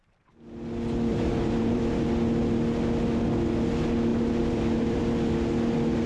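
A motor runs at a steady, unchanging pitch. It starts about half a second in and cuts off abruptly near the end.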